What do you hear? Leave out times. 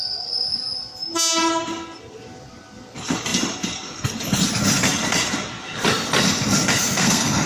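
Ex-JR East 205 series electric commuter trains running past, with steady wheel clatter over the rail joints.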